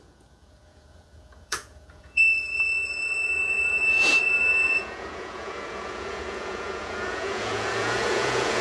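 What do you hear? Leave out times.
Power inverter switched on: a click.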